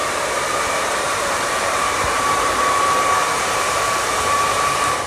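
Hair dryer running steadily, blowing wet paint on a painting dry: a rush of air with a thin whine. It switches off shortly before the end.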